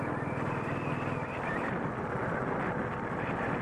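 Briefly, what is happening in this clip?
Royal Enfield Bullet Electra 350's single-cylinder four-stroke engine running under way on a climb, picked up by a helmet camera.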